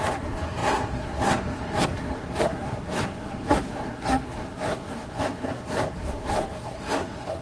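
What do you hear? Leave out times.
Hand wood rasp, used on its flat side, filing out a notch in a pressure-treated yellow pine beam.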